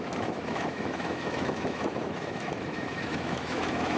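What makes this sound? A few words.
buggy engine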